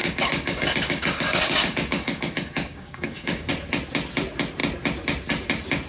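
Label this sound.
milk frother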